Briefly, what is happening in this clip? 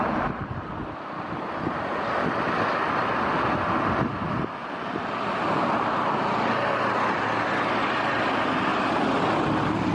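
Bombardier Dash 8 Q400 running its twin Pratt & Whitney PW150A turboprops while taxiing: a steady, loud propeller and engine drone.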